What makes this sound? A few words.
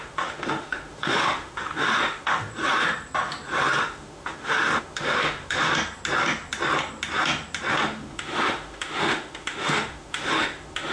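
file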